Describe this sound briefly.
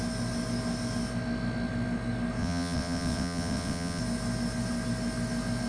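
Split air conditioner's outdoor unit running, a steady hum from its compressor and fan, while the system sits low on R-22 refrigerant.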